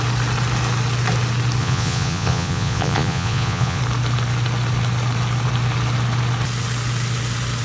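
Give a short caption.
Green peas sizzling in a nonstick frying pan, a steady hiss over a constant low hum.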